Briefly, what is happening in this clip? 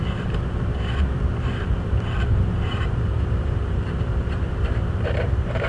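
X-Acto knife blade scraping the seam line off a wet soft-fired porcelain greenware doll head, in short faint strokes. A steady low rumble and hum sit underneath.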